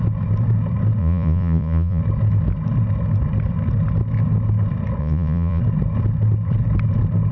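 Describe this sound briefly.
Loud, steady low rumble of wind and road vibration on a bicycle-mounted camera's microphone while riding in a pack.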